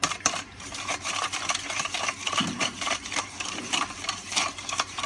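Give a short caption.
A metal utensil beating raw eggs in a stainless steel bowl: fast, rhythmic clinking and scraping against the bowl's sides.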